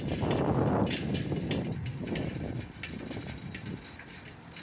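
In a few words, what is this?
wind and clicking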